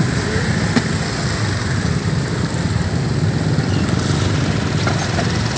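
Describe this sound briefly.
A small engine running steadily throughout.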